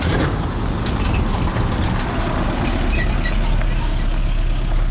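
Maruti Gypsy 4x4 pulling up alongside and slowing to a stop, its engine running steadily and growing a little louder as it draws level.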